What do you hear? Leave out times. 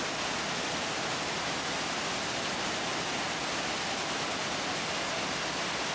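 Dudhsagar Falls pouring over rock: a loud, steady rush of falling water with no let-up.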